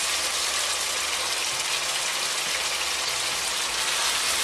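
Meat pieces and yogurt sizzling steadily in a frying pan as the curry is fried down, over a low steady hum.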